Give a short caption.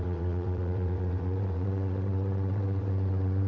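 Snowmobile engine running as it is ridden over snow.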